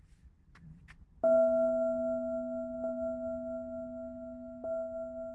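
A singing bowl struck once about a second in, ringing with a low tone and two higher overtones that fade slowly. A light tap a few seconds later briefly lifts the ring. Before the strike there is only faint outdoor ambience with a couple of small clicks.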